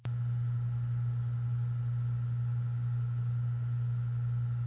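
Very slight steady electrical hum, the recorded background noise of a room with computer fans and powered hardware, picked up by a microphone during a take meant to be silent. It is a low steady tone with a faint higher whine above it, starting suddenly about a quarter second in.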